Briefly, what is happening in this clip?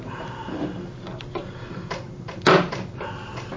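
Hard plastic clicking, snapping and scraping as a putty knife pries the pins of the vertical louver assemblies loose from an air conditioner's plastic horizontal louver. Scattered sharp clicks.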